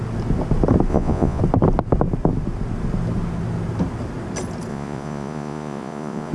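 Wind buffeting the microphone as a low rumble, with a quick run of rustling knocks between about a half and two seconds in, then easing.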